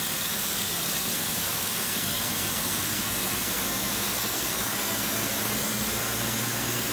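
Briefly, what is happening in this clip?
Supercharged Toyota Tacoma V6 running on a chassis dyno, its tyres spinning the rollers. A loud, steady rush of noise sits over the engine note, which steps up and down in pitch a few times rather than sweeping through a full rev climb.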